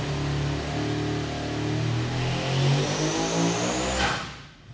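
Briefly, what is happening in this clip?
Supercharged 555-cubic-inch big-block Ford V8 on methanol making a full-throttle dyno pull.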